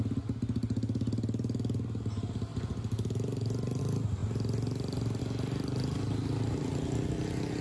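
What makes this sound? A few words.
motorcycle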